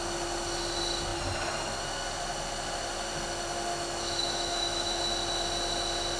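Haas ST-10 CNC lathe cutting a part under flood coolant, heard through its closed enclosure: a steady hum with high whining tones that shift slightly in pitch, over a hiss of spraying coolant.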